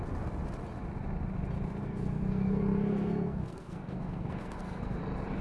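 Riding sound from a BMW G310GS's single-cylinder engine under wind rush and buffeting on the microphone. The engine hum swells for about a second near the middle, and the sound eases briefly about four seconds in.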